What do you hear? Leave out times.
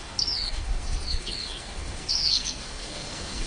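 Small birds chirping in the background.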